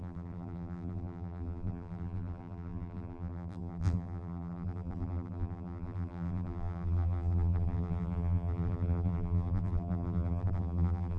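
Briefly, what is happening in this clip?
Bus engine and road noise heard inside the bus as it moves through slow traffic, with a few sharp clicks or rattles.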